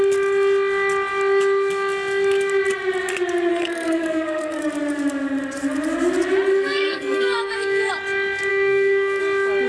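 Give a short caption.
Civil-defence air-raid siren sounding outdoors.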